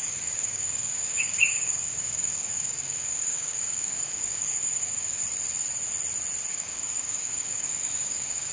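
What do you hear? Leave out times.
Steady high-pitched insect trilling, like crickets.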